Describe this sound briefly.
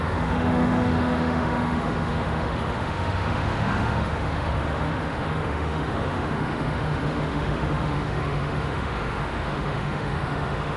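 Diesel-hauled passenger train running along the track: a steady engine drone and rail rumble that slowly gets quieter as it moves off.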